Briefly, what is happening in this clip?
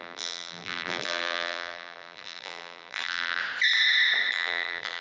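Table tennis ball striking rackets and the table in a rally.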